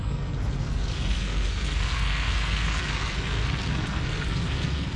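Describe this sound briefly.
A handful of rice vermicelli sizzling as it is deep-fried in hot oil in a wok.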